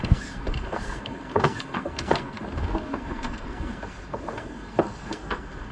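Spinnaker halyard being hauled down hand over hand at a sailing yacht's mast, with irregular clicks and knocks from the rope and its hardware.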